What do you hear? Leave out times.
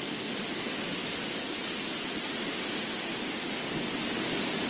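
Sea surf washing onto a sandy beach.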